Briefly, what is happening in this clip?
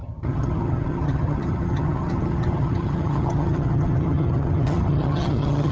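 Road and engine noise of a car driving, heard from inside the cabin through a dashcam.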